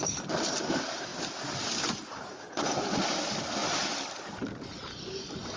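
Scuba divers splashing into the sea off the side of a boat, with a loud splash about three seconds in, then water sloshing around them at the surface.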